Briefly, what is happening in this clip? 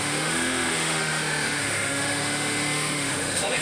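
Can-Am Maverick 1000R side-by-side's V-twin engine heard from the cab while under way.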